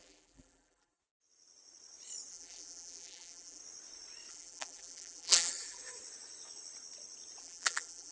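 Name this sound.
insects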